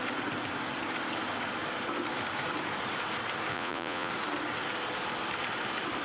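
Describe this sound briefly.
O gauge model freight train of tank cars rolling past on three-rail track: a steady rolling noise of metal wheels on rail, with faint rapid clicking.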